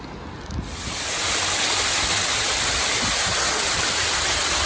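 Water cascading down stepped stone terraces of a man-made waterfall: a steady, even rushing splash that starts suddenly about a second in.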